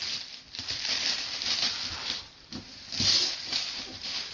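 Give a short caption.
Glittery, shiny gift-wrapping paper being torn and crumpled by hand: crinkling and rustling that comes and goes in uneven spells, with short pauses.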